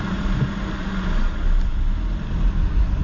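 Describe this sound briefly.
Car running with engine and road noise.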